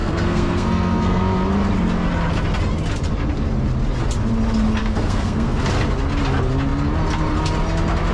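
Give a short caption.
Renault 18 rally car's four-cylinder engine, heard from inside the cabin, running hard on a dirt stage.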